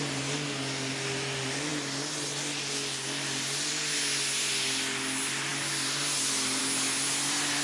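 Modified pulling tractor's engine running hard under load as it pulls the sled down the track, with a steady high whine over it. About a second before the end the whine falls away and the engine note drops as it comes off full power.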